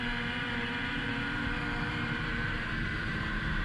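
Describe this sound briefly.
Ski-Doo snowmobile engine under way.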